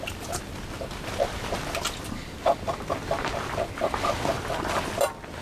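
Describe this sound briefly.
A metal spoon scraping and knocking inside a tin can as canned mini ravioli in sauce is scooped and shaken out into a small metal pot.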